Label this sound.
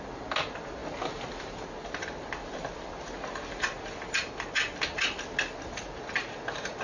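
plastic parts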